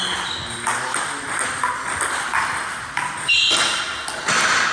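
Table tennis ball clicking off rackets and the table in a rally, a sharp hit every half second or so, ringing briefly in the sports hall. The loudest hit comes about four and a half seconds in.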